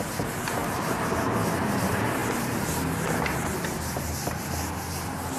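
A whiteboard being wiped with an eraser: a continuous scrubbing rub across the board, with a few faint taps.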